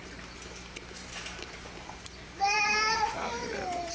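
A loud, high-pitched cry about two and a half seconds in, lasting about a second and sliding slightly down in pitch at the end.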